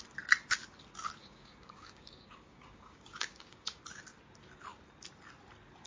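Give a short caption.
Crisp chewing of a crunchy dried snow pea pod snack.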